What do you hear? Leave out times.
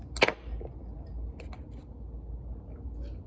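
Scattered clicks and knocks of small objects being handled and set down.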